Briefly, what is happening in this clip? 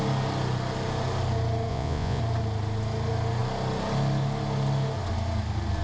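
Polaris RZR 900S side-by-side's twin-cylinder engine heard from inside the cab on the move, its pitch rising and falling again and again as the throttle is opened and eased.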